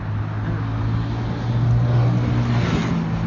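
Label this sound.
boat engine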